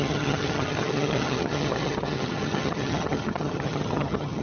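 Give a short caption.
Motorcycle engine running steadily while riding, with wind buffeting the microphone and scattered knocks.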